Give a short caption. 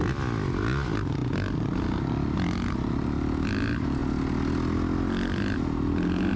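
Dirt bike engines riding on pavement.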